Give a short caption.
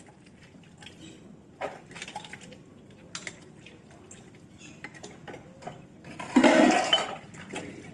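Steel dishes and pots clinking and scraping as they are washed by hand, with many small knocks and a few louder bursts of water splashing.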